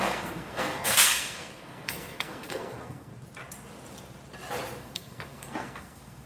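Short hissing swishes and scrapes of food being handled at a tabletop grill, with tongs working the meat. The loudest is a hissy burst about half a second in.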